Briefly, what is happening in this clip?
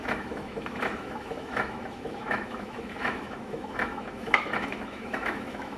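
Hard plastic and bottles clattering and knocking on a granite countertop as a Keurig's drip tray and cleaning bottles are handled, moved and set down.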